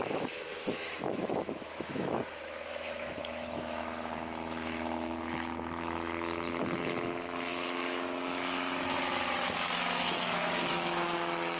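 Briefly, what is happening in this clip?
Light single-engine propeller airplane on its takeoff run.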